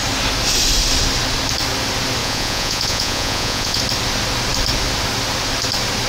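Computer mouse clicking: a handful of soft, sharp ticks, several in press-and-release pairs, spaced irregularly over a low steady hum. A short hiss comes about half a second in.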